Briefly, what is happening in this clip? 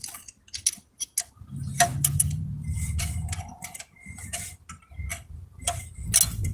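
Ratchet wrench clicking in short back-and-forth strokes as a diesel engine's glow plug is undone.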